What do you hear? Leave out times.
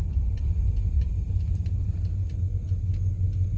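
Cabin sound of a 1970s Cadillac DeVille driving slowly.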